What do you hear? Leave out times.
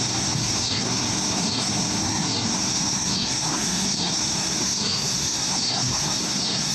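Backyard ambience.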